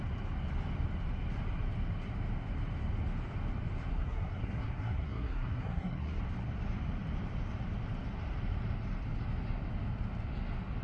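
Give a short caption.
Steady low rumble from a large container ship passing close by under way, unbroken, with a faint higher drone above it.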